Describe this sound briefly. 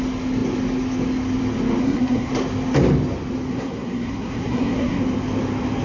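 Steady low electrical hum.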